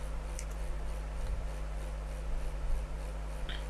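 Steady low electrical hum and background noise from the recording setup, with a single sharp click about half a second in.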